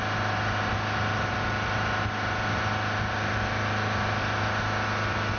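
Motorboat's diesel engine running steadily with the boat under way, a constant low hum with many overtones over a rushing noise.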